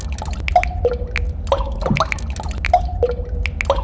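Water drops plinking in a steady repeating pattern, a higher ringing note followed by a lower one about once a second, among scattered small ticks and clicks over a low hum.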